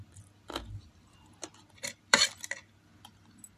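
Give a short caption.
Close-up eating sounds of a person chewing chicken adobo and rice: wet chewing and lip smacks broken by scattered short sharp clicks.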